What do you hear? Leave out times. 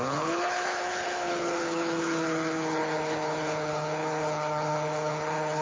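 Gas chainsaw cutting through conifer limbs and a log.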